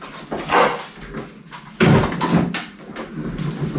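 A Makita cordless lawn mower set back down on its wheels on a concrete floor: a light click under a second in, then a sudden knock about two seconds in as it lands, followed by a short rattle that fades.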